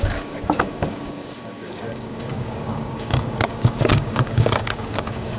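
Scattered clicks, knocks and rustling from handling in and around a Formula 1 car's cockpit as a driver settles in for a seat fit, growing busier in the second half, with faint voices behind.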